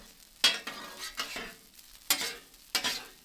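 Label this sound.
griddle spatula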